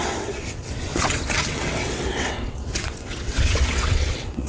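Shovel working in wet clay mud: a few sharp scrapes and knocks amid squelching, over a low steady rumble.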